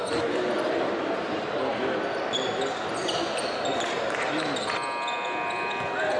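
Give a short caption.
Live sound of an indoor basketball game.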